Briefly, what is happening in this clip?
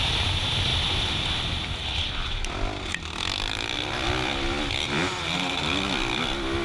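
Motocross bike engine heard from an onboard camera, revving hard and rising and falling in pitch again and again as the throttle is worked through the track.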